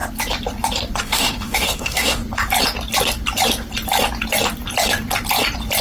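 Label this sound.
dog drinking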